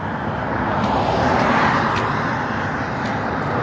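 Road traffic passing close by: tyre and engine noise of a vehicle swelling to a peak about two seconds in and easing off, then another vehicle approaching near the end.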